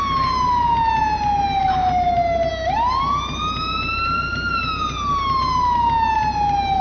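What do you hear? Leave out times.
American fire truck siren on its wail setting.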